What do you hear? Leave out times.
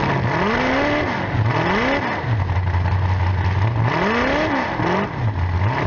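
Demolition derby car's engine, unmuffled through two open exhaust stacks standing up through the hood, revved hard again and again, its pitch climbing and falling in repeated surges with short drops back toward a low idle between them.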